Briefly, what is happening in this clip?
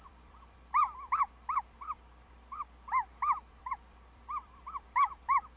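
Ostrich chick peeping from inside its pipped egg during hatching.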